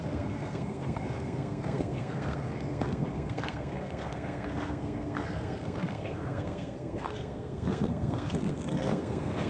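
Footsteps walking on a dirt and gravel path, about two steps a second. A faint steady hum runs underneath and stops about six and a half seconds in.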